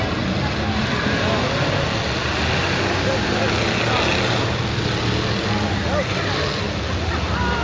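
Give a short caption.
Several demolition-derby stock cars' engines running and revving together, a loud, continuous din that rises and falls in pitch, with crowd voices mixed in.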